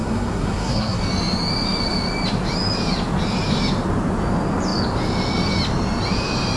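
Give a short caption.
Birds calling over a steady background hiss.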